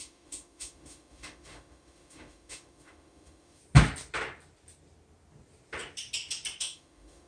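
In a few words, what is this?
footsteps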